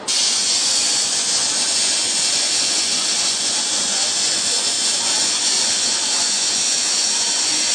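Tattoo machine buzzing steadily as the needle works ink into the skin. It stops about seven and a half seconds in and runs again in a short burst a second later.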